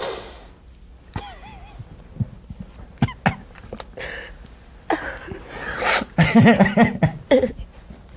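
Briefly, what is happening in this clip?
A woman's wordless, quivering vocalizing: breathy gasps, trembling sighs and shaky half-sobs, in a mock-emotional acting impression.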